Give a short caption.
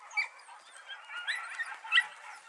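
Three-month-old podenco puppies barking and calling almost continuously while they play.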